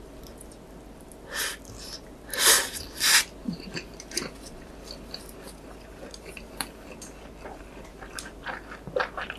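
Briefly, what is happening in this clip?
Close-miked mouth sounds of a person eating Buldak spicy stir-fried instant noodles: chewing with scattered wet clicks and smacks.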